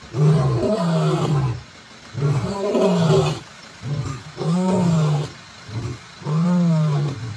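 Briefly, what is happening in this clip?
Male African lions roaring.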